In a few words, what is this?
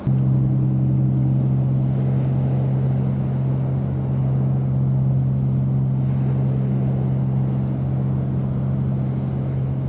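engine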